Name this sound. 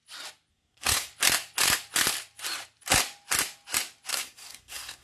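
ratchet wrench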